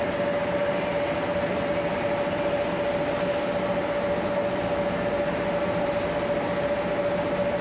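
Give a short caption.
Electric inflatable blowers running: a steady rushing drone with a constant hum.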